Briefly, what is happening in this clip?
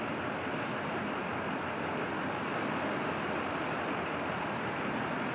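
SEPTA diesel transit bus running at a curbside stop amid steady street traffic noise.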